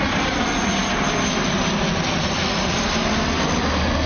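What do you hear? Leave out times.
Airbus A319 jet engines on landing approach running low overhead and trailing away. After a break, a De Havilland Canada Dash 8 Q400 turboprop comes in and passes overhead, its propeller drone and high whine sweeping in pitch as it goes over.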